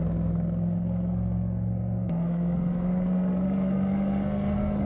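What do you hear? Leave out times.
Porsche Panamera engine accelerating hard under load, its pitch climbing through each gear and dropping sharply at every upshift, several times over.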